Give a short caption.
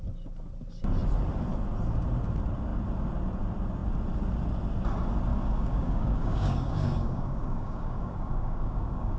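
Car driving, heard from inside: a steady low rumble of tyres and engine on the road.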